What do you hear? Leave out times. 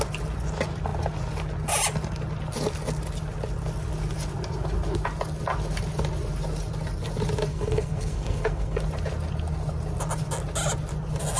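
Dwarf hamsters scurrying and rustling through wood-shaving bedding. Small ticks and three sharp clicks stand out over a steady low hum.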